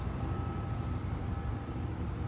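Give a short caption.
Low, steady rumble of a yellow diesel railcar pulling away along the track, slowly fading as it recedes, mixed with street traffic.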